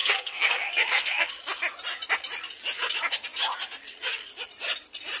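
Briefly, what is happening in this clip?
Black-crowned night heron chicks giving begging calls to the adult at the nest.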